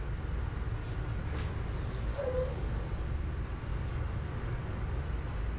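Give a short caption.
A steady low machine hum, with a few light clicks and knocks as a refrigerator's cabinet and door are handled.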